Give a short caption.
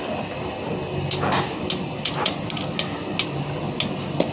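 A finch pecking at millet seed in a plastic feeder tray.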